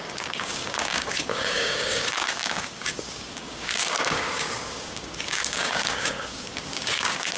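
Plastic sleeve pages of a trading-card binder crinkling as they are turned and handled, in a series of short rustles about once a second or so.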